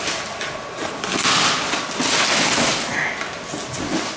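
Crumpled newspaper packing rustling and crackling as it is pulled out of a cardboard box, in a few short bursts, with a soft knock near the end.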